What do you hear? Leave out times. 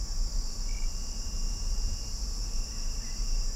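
Steady, high-pitched insect chorus, crickets trilling without a break, over a low rumble.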